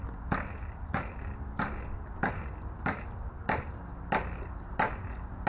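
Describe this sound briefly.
Electric fence pulsing.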